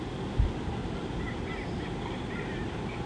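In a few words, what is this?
bird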